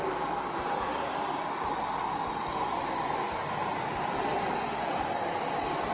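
Steady running noise of an On30-gauge model train moving along the layout's track.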